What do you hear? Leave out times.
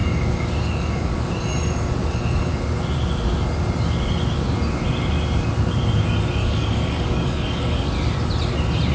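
Outdoor backyard ambience.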